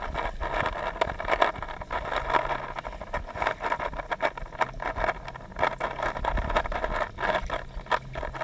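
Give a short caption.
Underwater swimming-pool ambience picked up through a submerged camera: a steady muffled hiss and low hum, with many small clicks and ticks throughout.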